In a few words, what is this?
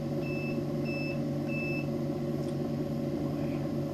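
milling machine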